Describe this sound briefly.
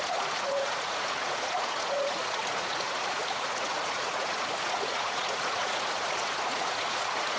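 Steady rush of a small stream running over rocks.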